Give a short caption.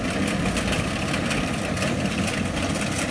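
Kubota rice combine harvester running steadily while cutting a rice crop.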